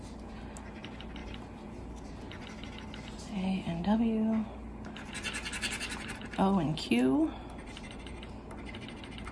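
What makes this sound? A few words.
lottery ticket scratching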